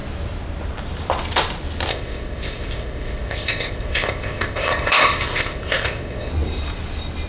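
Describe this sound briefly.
Staub ceramic baking dish being handled in its cardboard box: a few light rustles and knocks of paper and packaging.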